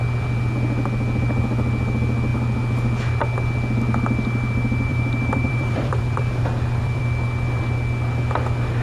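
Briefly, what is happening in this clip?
Room tone: a steady low hum with a thin, faint high whine over it, and a few scattered small clicks and taps.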